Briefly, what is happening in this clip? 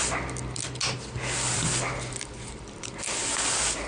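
Utility knife blade slicing and scraping at the plastic wrap on a deck of cards: several short hissing strokes, with a few sharp clicks between them.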